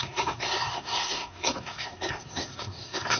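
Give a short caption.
A metal utensil beating thin flour-and-egg batter in a bowl: quick, repeated scraping strokes against the bowl's bottom and sides.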